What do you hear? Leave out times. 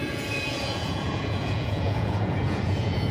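Double-stack intermodal freight cars rolling past: a steady rumble of steel wheels on rail.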